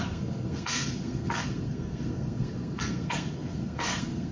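Snow crab legs being worked over at the table: a series of six sharp cracks and clicks of shell and cutlery, irregularly spaced, the loudest about a second in and again about four seconds in.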